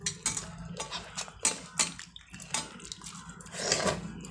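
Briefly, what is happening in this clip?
Hand mixing and scooping watery rice on a plate.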